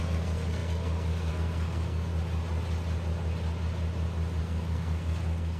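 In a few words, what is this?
engine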